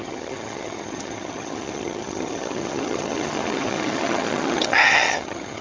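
Small waves washing on a sandy beach, with wind on the microphone, swelling gradually over a few seconds; a short loud rush of noise about five seconds in.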